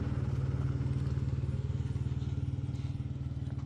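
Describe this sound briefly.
A motor vehicle's engine idling steadily, a low pulsing hum that slowly grows a little quieter.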